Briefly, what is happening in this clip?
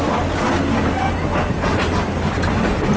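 Railroad passenger coaches rolling past close by on the track: a steady rumble of wheels on rail, with knocks over the rail joints.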